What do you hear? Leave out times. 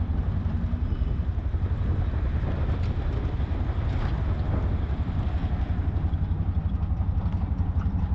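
Auto-rickshaw (tuk-tuk) engine running as it drives along the road, heard from inside the open passenger cabin: a steady, rapid low putter with road noise.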